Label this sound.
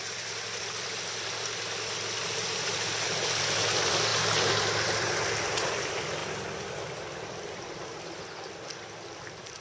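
water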